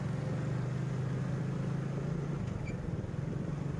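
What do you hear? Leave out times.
Motorcycle engine running steadily as the bike is ridden along a road, with road and wind noise.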